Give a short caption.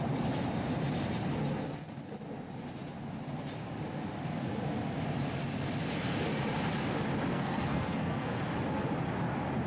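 Wagons of a Rollende Landstrasse freight train, loaded with lorries, rolling past with a steady loud rumble and clatter, and a thin high wheel squeal that comes and goes.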